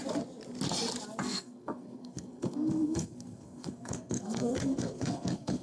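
Chef's knife chopping green herbs on a plastic cutting board: a run of sharp knocks that turns into a quick, steady rhythm of about five chops a second in the second half.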